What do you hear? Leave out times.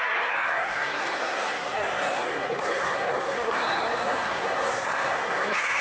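Table tennis balls clicking off bats and table tops in quick, irregular strokes during rallies, with more clicks from the neighbouring tables. Underneath is a steady, loud background of voices and hall noise.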